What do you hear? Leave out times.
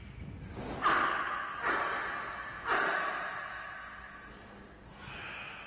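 Karate kata techniques: about six sharp snaps and thuds, in small groups with pauses between, from the gi cracking on fast strikes and bare feet landing on a wooden floor. Each hit rings on in a long echo of a large gym hall.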